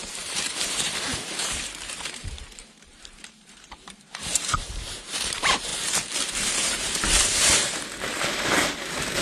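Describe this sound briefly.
Rustling and crinkling handling noise with scattered clicks, coming and going irregularly.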